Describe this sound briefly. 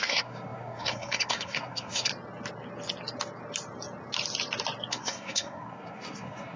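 A person chewing a mango-strawberry granola bar close to the microphone.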